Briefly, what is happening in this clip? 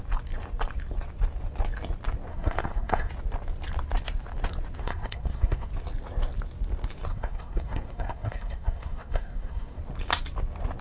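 Close-miked eating of biryani by hand: wet chewing with many irregular lip and mouth smacks and clicks, over a low steady hum.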